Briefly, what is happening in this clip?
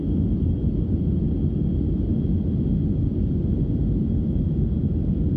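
Airliner cabin noise in flight: the engines and rushing air make a steady, loud low rumble heard from inside the cabin, with a faint, steady high whine above it.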